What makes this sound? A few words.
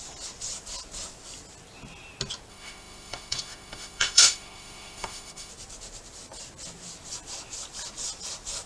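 ink blending tool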